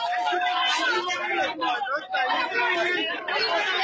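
Several people talking loudly at once: overlapping crowd chatter.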